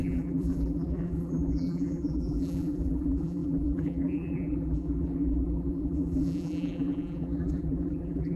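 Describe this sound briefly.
Outdoor ambience: a steady low rumble with a constant hum underneath, and short bird chirps scattered throughout.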